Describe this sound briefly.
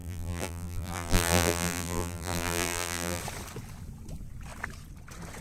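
Sea water sloshing and splashing as hooked fish break the surface and churn the water.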